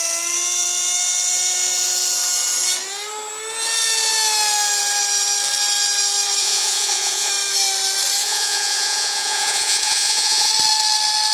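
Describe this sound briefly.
Rotary-tool spindle of a Shapeoko 2 CNC router running at high speed while milling a slot in acrylic sheet: a steady high-pitched whine.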